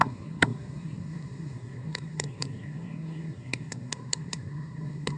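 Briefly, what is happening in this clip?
Hands tapping and handling wrapped stick lollipops.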